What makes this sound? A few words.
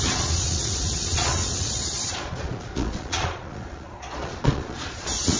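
paint sprayer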